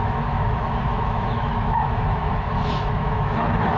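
Steady low background rumble, then near the end a short, louder scrape and knock as an aluminium sliding window frame is gripped and handled.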